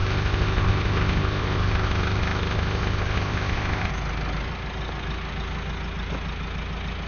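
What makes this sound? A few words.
tractor engine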